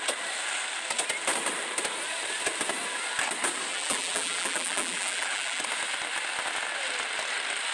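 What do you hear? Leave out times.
Aerial fireworks display: many shells bursting and crackling in quick succession, a dense, continuous stream of sharp bangs and pops.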